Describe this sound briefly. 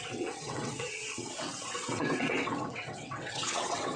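Tap water running into a stainless steel sink and over a cast iron wok as it is scrubbed and rinsed.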